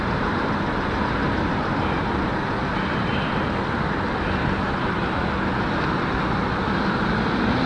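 Steady road traffic noise. Near the end one vehicle engine rises and then falls in pitch as it speeds up and eases off.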